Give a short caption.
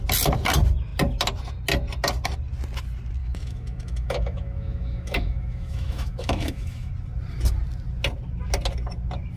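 Wrench and metal parts clicking and knocking irregularly while a mini truck's brake master cylinder and its line fittings are unbolted, over a steady low hum.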